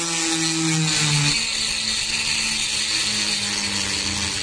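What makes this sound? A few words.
rotary tool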